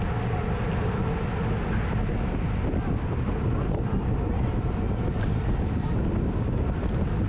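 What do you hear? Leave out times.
Steady wind buffeting on a bike-mounted action camera's microphone at race speed, mixed with the rolling rumble of a road bike riding in a bunch.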